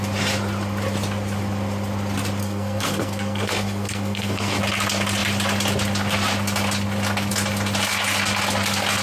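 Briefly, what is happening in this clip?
Kitchen clatter of utensils, plates and pans being handled during food preparation.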